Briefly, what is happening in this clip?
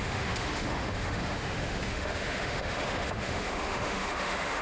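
Steady wind rushing over an action camera's microphone during a fast mountain-bike descent, mixed with the tyres rolling over a dirt trail.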